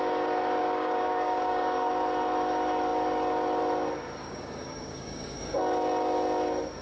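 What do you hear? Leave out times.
Horn of an approaching BNSF diesel freight locomotive, sounded as a series of long, steady blasts with short breaks between them.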